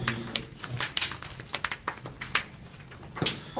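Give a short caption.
Scattered sharp clicks and taps of trading cards and sleeves being handled and set down on playmats, over a low murmur of voices in the room.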